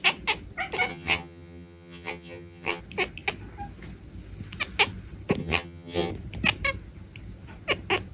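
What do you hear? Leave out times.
Calico cat chattering.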